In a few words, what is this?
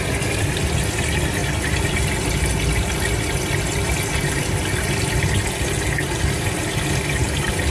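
washing machine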